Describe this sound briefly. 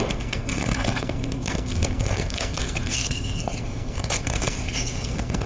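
Knife blade shaving a block of Colift gym chalk, the edge scraping off thin flakes with a dense run of small dry crackles.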